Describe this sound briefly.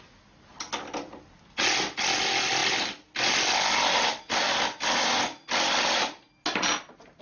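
Power ratchet running in five short bursts, driving down the 14 mm front axle nut on a scooter's front wheel.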